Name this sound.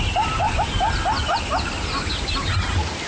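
hornbill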